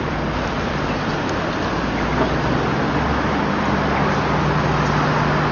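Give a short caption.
Road traffic noise.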